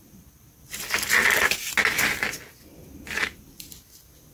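Costume jewelry pieces being handled and sorted, with a rustling handling noise for about two seconds starting a second in and a shorter rustle near three and a half seconds.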